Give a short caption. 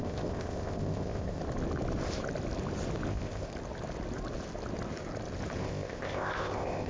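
Chicken karahi gravy simmering and bubbling in an open pot: a steady, rushing, liquid noise.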